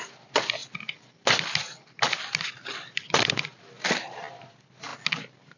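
Branches and leafy brush being snapped and torn by hand: a run of sharp, irregular cracks with rustling of leaves between them.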